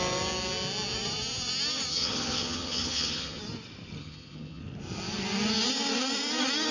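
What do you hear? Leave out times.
Several 1/5-scale gas RC cars' small two-stroke engines revving up and down as they race, their pitches rising and falling over one another.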